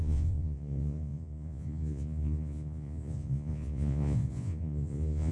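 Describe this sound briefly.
Tram running along its track, heard from on board: a steady low rumble with scattered sharp clacks and rattles.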